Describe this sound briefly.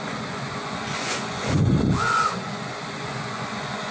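UV flatbed printer running with a steady hiss.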